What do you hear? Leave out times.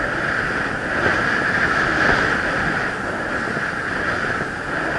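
Skis hissing through deep powder snow with wind rushing over the camera microphone at speed, the noise swelling and fading as the skier turns.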